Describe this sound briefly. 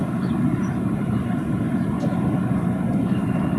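Steady low engine rumble with faint low tones that come and go, without any clear rise, fall or sudden event.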